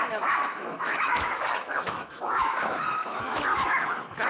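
Chihuahuas fighting over their toys: barking and yelping without a break.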